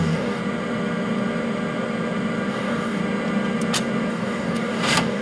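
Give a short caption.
IBM PC AT (5170) running: a steady hum and whine from its power-supply fan and spinning Seagate ST-4038 MFM hard disk.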